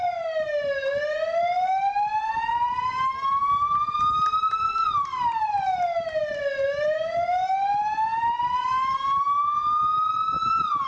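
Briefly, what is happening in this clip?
Vehicle siren wailing.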